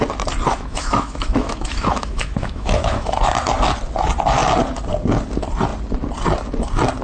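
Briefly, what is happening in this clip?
Refrozen freezer frost being bitten and chewed: a dense, unbroken run of crisp crackling crunches.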